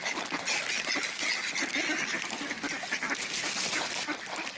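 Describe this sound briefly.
Mallard ducks quacking repeatedly, a steady run of short calls from several birds gathered for food.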